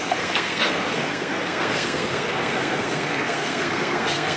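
Freight train autorack cars rolling past close by: a steady, loud rumble and rattle of steel wheels on rail, with a couple of sharper clicks from the wheels at track joints.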